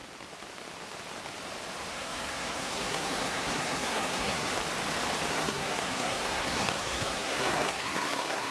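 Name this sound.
rain and runoff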